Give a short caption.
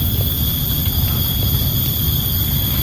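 Forest ambience: a steady high-pitched insect drone over a low rumbling background, with a few faint crackles of steps in dry bamboo leaf litter.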